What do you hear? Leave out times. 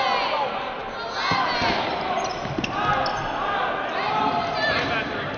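Sounds from a dodgeball game on a hardwood gym floor: repeated short high squeaks of sneakers, balls bouncing, and players calling out.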